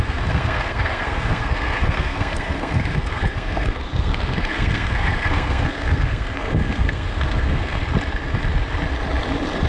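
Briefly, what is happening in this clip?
Wind rushing over an action camera's microphone while riding a mountain bike.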